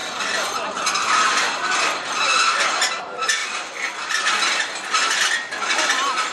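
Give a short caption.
Steel crowd-control barriers rattling and clanking as they are pulled and shoved, a continuous jangle of metal knocking on metal.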